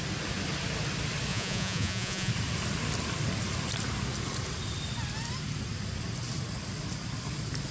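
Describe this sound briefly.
Steady low rumble of distant motor traffic, with a few faint short chirps scattered through it.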